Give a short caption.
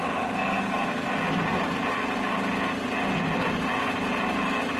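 A 250 kg pan mixer running, its electric motor and belt drive turning the mixing blades in the steel pan.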